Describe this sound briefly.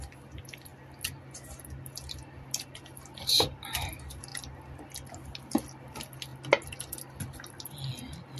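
Wet squishing and squelching of raw chicken pieces being turned by hand in an egg-and-flour coating in a metal bowl.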